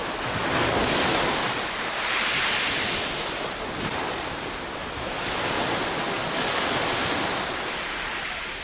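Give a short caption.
Small sea waves breaking and washing up over a fine-pebble beach at the water's edge.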